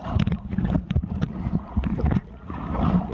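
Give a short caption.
Muffled underwater recording of a swimmer moving through the water: bubbles and water churning against a phone in a waterproof pouch, heard as low rumbling with many scattered sharp clicks.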